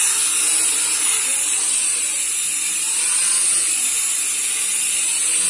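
HX750 toy quadcopter's small electric motors and propellers running with a steady high-pitched whine as the drone lifts off and hovers low.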